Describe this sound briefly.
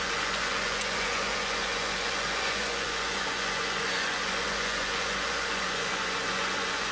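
2004 Honda Civic's 1.7-litre four-cylinder engine running steadily at a struggling idle. The EGR valve is stuck open: the scan tool shows about 3.8 mm of lift with zero commanded, and the engine is running rich.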